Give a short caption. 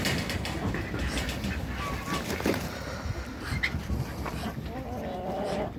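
Farmyard poultry among a flock of Muscovy ducks, with a few short calls and scattered knocks and rustles.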